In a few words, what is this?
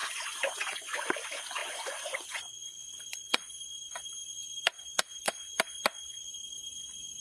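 cooking fire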